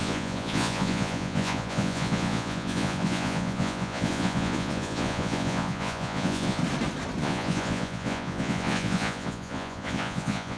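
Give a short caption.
Freight train of railway tank cars rolling past, a steady rumble with repeated clacks of the wheels over the rail joints.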